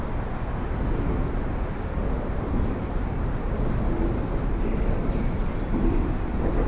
中山區新庄里, Taipei City - beneath the freeway lanes
Standing beneath the freeway lanes, Sound from highway traffic, Traffic Sound, Sound from highway, Aircraft flying through, Birds singing, Binaural recordings, Zoom H4n+ Soundman OKM II